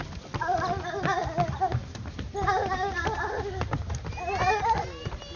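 A high voice vocalizing in drawn-out, wavering tones in three short phrases, the last rising into squeals, over quick running footsteps on a wooden boardwalk.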